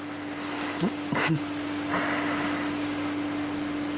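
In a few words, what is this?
dogs rustling leaves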